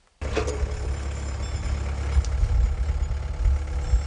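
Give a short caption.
Takeuchi TL130 compact track loader's diesel engine running loudly and steadily as the loader's grapple lifts and carries a pine cant onto the sawmill.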